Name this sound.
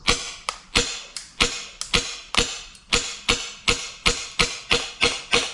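airsoft pistol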